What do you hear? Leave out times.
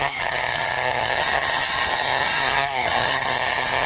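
Two-stroke chainsaw ripping a log lengthwise, running steady at full throttle under load.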